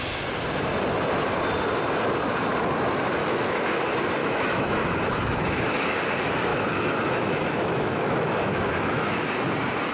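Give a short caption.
Boeing 737-800 CFM56 jet engines running.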